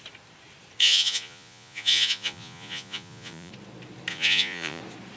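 Ratcheting head of a long-handled torque wrench clicking in three short bursts as it is swung back between pulls, tightening a front disc-brake caliper bracket bolt.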